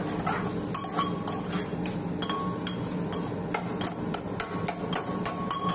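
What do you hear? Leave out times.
A metal spoon stirring masala in a metal pressure-cooker pot, scraping and knocking irregularly against the pot's sides and base. A steady low hum runs underneath.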